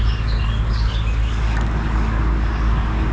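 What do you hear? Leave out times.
Steady rush of river water with a low rumble of wind on the microphone.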